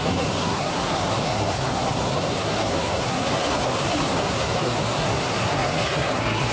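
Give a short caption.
Busy street-market ambience: a steady background of engine and traffic noise with faint voices mixed in.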